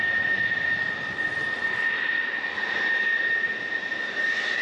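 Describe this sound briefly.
F-16C fighter jet engines at taxi power.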